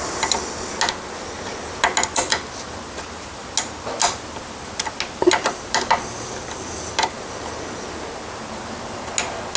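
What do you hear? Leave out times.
Small hand wrench tightening the lock nut on the pad retaining bolt of a Brembo four-piston brake caliper.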